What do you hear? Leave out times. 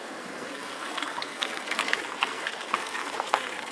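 Shallow creek water running over a gravel bed in a steady babble, with a few louder splashes now and then.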